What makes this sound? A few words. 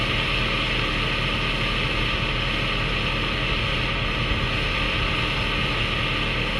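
pickup truck engine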